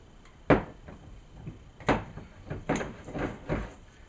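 Glass liquor bottles handled on a bar countertop, the liqueur bottle being capped and set down and the next bottle picked up: a sharp knock under a second in, then four more clunks and knocks in the second half.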